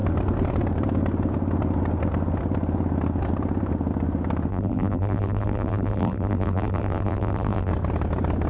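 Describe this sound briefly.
Harley-Davidson Forty-Eight's air-cooled 1200 cc V-twin running loud through Vance & Hines aftermarket exhaust pipes, holding a steady pitch.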